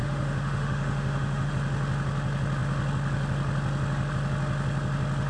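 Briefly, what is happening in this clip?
Freshly rebuilt LBZ Duramax 6.6-litre V8 turbo-diesel idling steadily, heard at the tip of its 4-inch straight-pipe exhaust.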